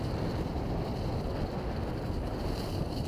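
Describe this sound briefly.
Wind buffeting the microphone while a Mondraker Dune RR enduro mountain bike runs fast down a dirt trail, its tyres crunching over dry leaves, with a few brief knocks and rattles from the bike over bumps.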